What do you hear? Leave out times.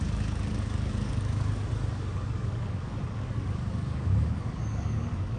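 Tuk-tuk engine running in heavy road traffic, a steady low rumble mixed with the noise of surrounding vehicles.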